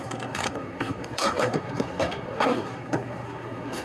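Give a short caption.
Metal card tin handled and worked open by hand: irregular light clicks and knocks of metal.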